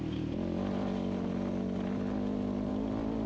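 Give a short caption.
Four-stroke off-road vehicle engine running under throttle on a dirt trail, recorded from the rider's helmet.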